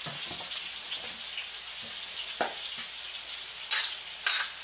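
Food frying in hot oil on the stove, a steady sizzle with small crackles. Two sharp clicks near the end, about half a second apart, are the loudest sounds.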